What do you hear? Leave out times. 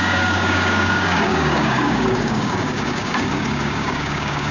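Kubota B2910 compact tractor's three-cylinder diesel engine running steadily at a constant high speed.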